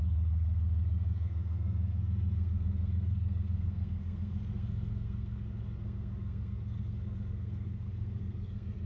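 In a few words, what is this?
locomotive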